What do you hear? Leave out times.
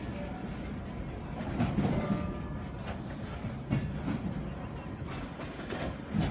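Freight train of gondola cars rolling slowly past, with wheels clacking over the rail joints and irregular metallic knocks and clanks from the cars.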